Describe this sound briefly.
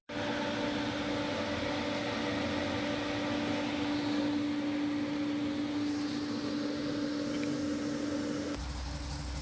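Stock car engine running on a rolling road. It revs briefly.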